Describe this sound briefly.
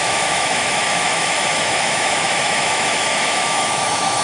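Hair dryer running steadily at close range, blowing hot air.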